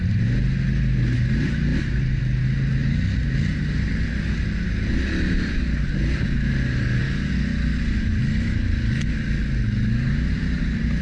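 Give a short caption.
ATV engine running with its pitch rising and falling as the throttle is worked.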